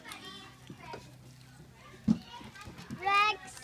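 Young children playing, their voices in the background, with a single sharp thump a little past halfway and a child's high-pitched voice rising and falling near the end.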